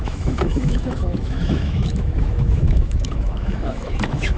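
Wind buffeting the microphone aboard an open fishing boat: a steady low rumble, with a few light clicks near the end.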